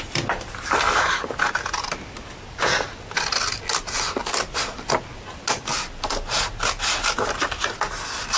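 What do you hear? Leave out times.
Scissors cutting through a folded, several-layer paper sleeve pattern along the hem line: a faint, irregular run of short snips with paper rustling.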